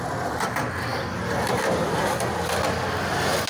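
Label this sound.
skateboard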